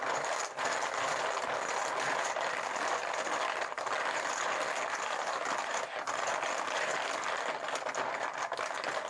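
A handful of poker chips stirred by hand in a bucket, a dense, continuous clatter of chips knocking together that starts and stops abruptly. The chips are being mixed before one is drawn at random.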